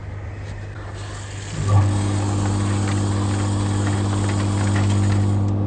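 A steady low hum. About one and a half seconds in, a louder, even machine-like drone with a high hiss comes in, holds steady, and stops abruptly at the end.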